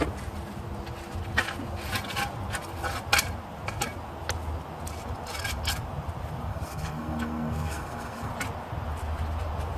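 Scattered light metallic clicks and scrapes as pieces of extruded aluminum scrap are handled and cleaned, about a dozen short knocks spread irregularly, over a low steady background rumble.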